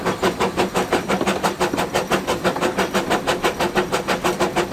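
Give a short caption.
Small narrow-gauge steam locomotive working along the line, heard from its cab: a rapid, even run of exhaust chuffs with a steady hum underneath.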